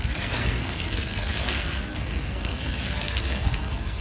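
Wind buffeting the microphone, with a bike's tyres rolling and hissing over the packed-dirt pump track as a rider passes close by, louder in the first two seconds.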